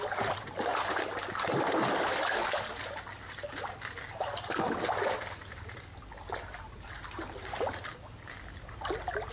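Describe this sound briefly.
Water splashing and sloshing in irregular bursts as a hooked fish thrashes at the surface and a person wades in shallow water.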